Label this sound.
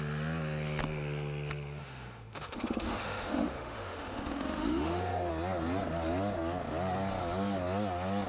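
dirt bike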